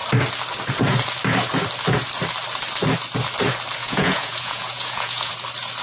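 Butter and garlic sizzling steadily in an electric skillet. Over it come about ten sharp clicks and knocks from a metal garlic press being loaded and squeezed, loudest twice near the start and stopping a little under four and a half seconds in.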